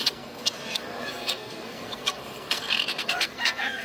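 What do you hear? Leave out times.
Caged guineafowl and other poultry calling: many short, sharp cackling calls in quick succession.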